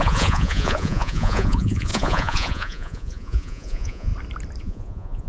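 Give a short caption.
Kayak paddle strokes splashing and dripping in the lake, with wind rumbling on the microphone.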